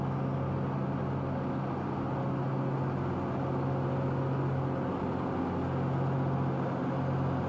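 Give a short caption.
Diesel-electric locomotive engines running as a string of locomotives creeps closer, a low steady drone that grows gradually louder.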